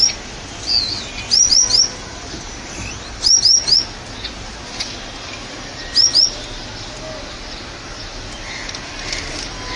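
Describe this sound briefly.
Small caged finches calling.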